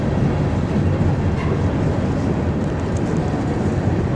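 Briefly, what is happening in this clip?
Covered hopper cars of a long freight train rolling past at close range: a steady rumble of steel wheels on rail, with a few faint clicks.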